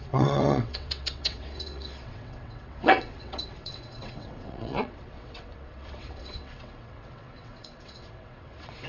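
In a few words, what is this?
dog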